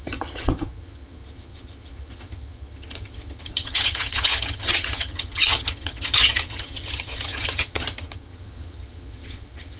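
A baseball card pack's foil wrapper being torn open and crinkled by hand, in a run of crackling tears about three and a half to seven and a half seconds in.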